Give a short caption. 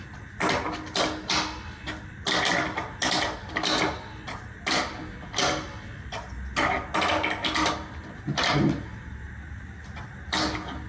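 Irregular metal clicks and clanks, some in quick clusters and a few ringing briefly, from hand tools working a bolt on the leg bracket of a metal pipe grind rail while it is being tightened.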